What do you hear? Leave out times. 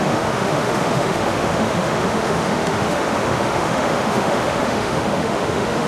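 River water rushing steadily past.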